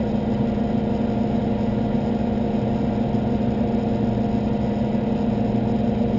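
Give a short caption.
Truck engine idling steadily at an even pitch.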